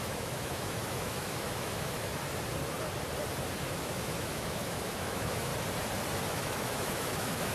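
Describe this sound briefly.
Yellowstone River whitewater rushing over rapids and falls: a steady, even wash of water noise that holds at one level throughout.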